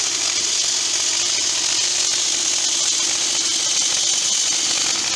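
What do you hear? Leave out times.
Portable band sawmill running and sawing lengthwise through a squared log: its small engine runs steadily under load while the band blade cuts with a steady hissing noise.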